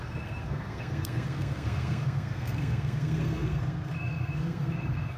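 A steady low engine-like rumble, with a faint high tone sounding on and off in short beeps, and a single light click a little over half a second in.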